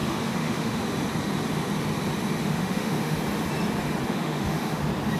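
JR East 701 series electric train easing along the platform to a stop, giving a steady low hum with faint high whining tones above it.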